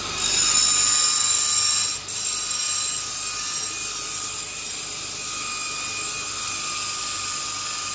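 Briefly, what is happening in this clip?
Bench grinder running with a steady high whine as a steel knife blade is ground against its wheel.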